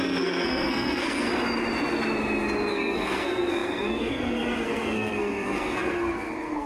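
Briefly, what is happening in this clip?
Interior running noise of a VDL SB200 single-deck bus heard from the saloon. The driveline whine falls slowly in pitch and the noise grows quieter as the bus slows.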